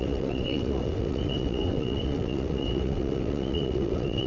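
Outdoor ballfield ambience: a low murmur of distant voices over steady background noise, with faint short high chirps repeating every half second or so.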